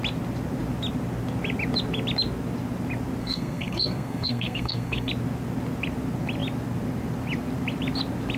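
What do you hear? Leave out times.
Day-old Magpie and Cayuga/Rouen cross ducklings peeping: many short, high peeps at an irregular pace throughout, with a faint steady hum underneath.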